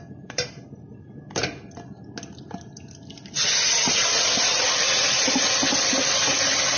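A few light knocks, then about three and a half seconds in yogurt-marinated chicken drops into hot oil in a pot and starts sizzling loudly and steadily.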